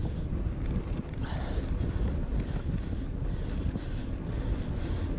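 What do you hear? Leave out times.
Wind buffeting the microphone of a mountain bike's action camera while riding fast over hard dirt, with the rumble of the tyres on the ground.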